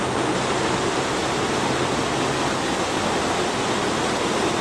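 Steady, even rushing noise with no breaks and no rise or fall, like running water. A faint low hum runs under it and stops a little past halfway.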